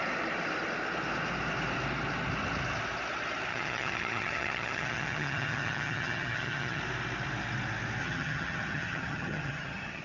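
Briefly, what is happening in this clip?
Large farm tractor's diesel engine running steadily.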